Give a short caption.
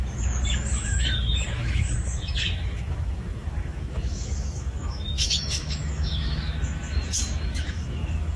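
Budgerigars chirping and chattering, many short high calls scattered throughout over a steady low rumble.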